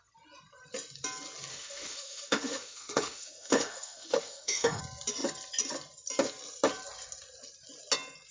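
A cooking utensil stirring garlic, onion and ginger sautéing in hot oil in a metal pot, clanking against the pot about once or twice a second over a frying sizzle.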